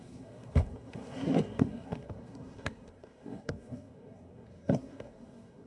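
Irregular knocks and clicks, about a dozen, spaced unevenly over several seconds, with a short rustling scrape about one and a half seconds in.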